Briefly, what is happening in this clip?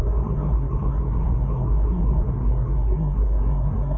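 Steady low rumble of the recording vehicle travelling along the road: engine and road noise, with little change in level.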